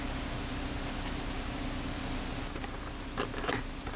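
Cardboard CPU retail box being handled and opened by hand: faint rustling and ticks, then two sharp clicks near the end as the box opens, over a steady low hum.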